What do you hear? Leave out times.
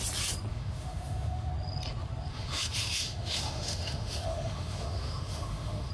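Forest ambience with faint, steady insect calls and a low background rumble, broken by several short rustles.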